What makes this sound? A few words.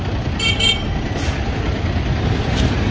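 street traffic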